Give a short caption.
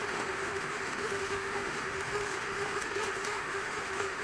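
Small stone water feature spilling into a garden pond, a steady trickling splash, with a steady hum running underneath.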